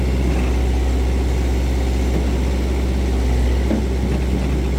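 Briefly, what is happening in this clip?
Kubota L48 backhoe's four-cylinder diesel engine running at idle.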